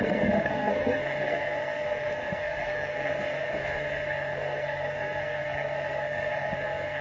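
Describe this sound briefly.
Underwater sound of a swimming pool picked up by an action camera.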